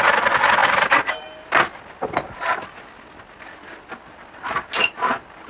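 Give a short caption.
Power saw cutting through a hardwood board.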